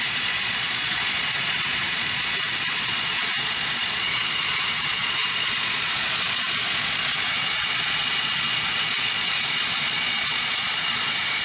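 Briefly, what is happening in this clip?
English Electric Lightning's twin Rolls-Royce Avon turbojets running at taxi power: a steady high whistle over a loud rushing noise.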